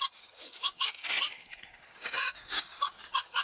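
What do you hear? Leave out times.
Chickens clucking: a quick run of short clucks.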